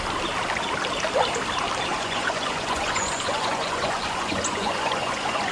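Running water, like a small stream, babbling steadily with many small gurgles.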